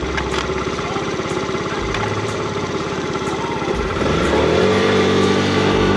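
Motor scooter engine running at low revs. About three and a half seconds in, the revs rise quickly and then hold at a steady, higher pitch, a little louder.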